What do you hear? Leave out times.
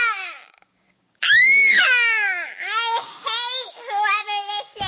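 A girl's high-pitched voice wailing without words.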